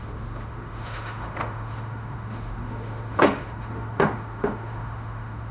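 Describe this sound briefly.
Knocks, taps and rustles of paper stacks and card notebook covers being handled and squared on a manual guillotine paper cutter.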